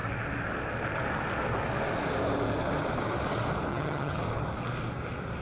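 Tyres of an electric Chevrolet Silverado EV pickup rolling on pavement during a tight low-speed turn, swelling as the truck passes close by about two seconds in and then fading as it pulls away, with wind on the microphone.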